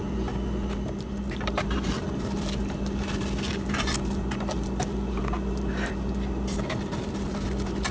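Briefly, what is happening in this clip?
Scattered sharp taps and knocks of a kitchen knife and hands on a wooden cutting board as raw chicken breasts are cut and moved about, over a steady low hum.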